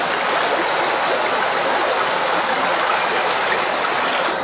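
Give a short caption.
Steady rushing of running water.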